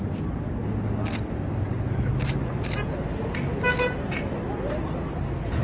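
Camera shutter clicks, four of them between one and three and a half seconds in, over a low steady hum. A short beep sounds at the same moment as the last click.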